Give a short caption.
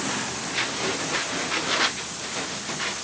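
Steady hissing water spray from a hose wand jetting into an aluminum boat hull, washing out debris, with a few sharp knocks and splatters here and there.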